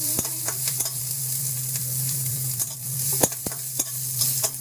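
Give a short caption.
Sliced onions, bay leaves, whole chillies and panch phoron sizzling in hot oil in a metal wok, with a spatula scraping and knocking against the pan as it stirs them. A steady low hum runs underneath.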